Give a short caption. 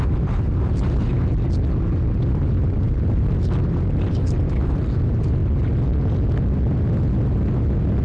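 Loud, steady low rumble of a moving car: road and wind noise on the microphone.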